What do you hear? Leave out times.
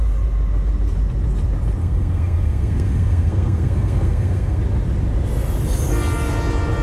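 Norfolk Southern diesel freight locomotives and a double-stack intermodal train rolling past on the rails, with a heavy low rumble and rail clatter.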